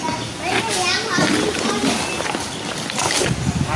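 Voices in the background, a string of short calls or words with bending pitch, and a brief cluster of sharp clicks about three seconds in.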